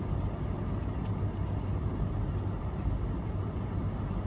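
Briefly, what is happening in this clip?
Steady low rumble of engine and tyre noise from a car driving slowly down a snowy highway, heard from the following vehicle, with no distinct events.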